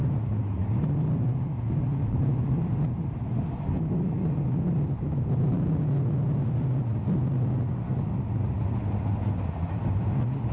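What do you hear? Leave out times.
Long CSX freight train of autoracks and boxcars rolling past, a steady low rumble of wheels on the rails.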